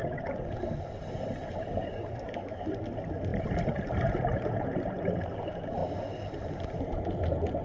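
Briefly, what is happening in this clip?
Underwater sound on a scuba diver's camera: steady water noise.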